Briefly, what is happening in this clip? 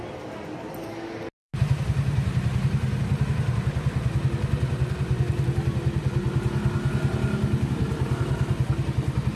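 Tricycle's motorcycle engine running with a steady, rapid, even pulsing, heard from inside the sidecar.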